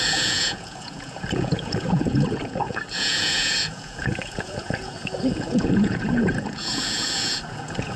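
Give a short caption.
Scuba diver breathing through a regulator underwater.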